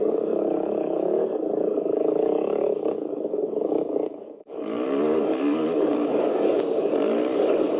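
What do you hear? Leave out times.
450cc four-stroke motocross bike running under the rider, its engine revving up and down through the gears as it is ridden around a dirt track.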